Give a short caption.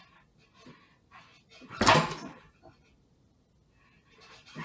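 A homemade metal tube cargo rack clanking and rattling against a pit bike's rear frame as it is test-fitted.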